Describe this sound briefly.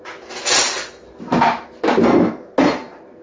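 Kitchen clatter.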